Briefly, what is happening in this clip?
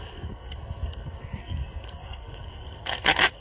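Quad roller skate wheels rolling on a hard outdoor tennis court.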